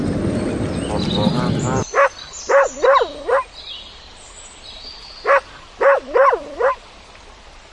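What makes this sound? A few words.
dog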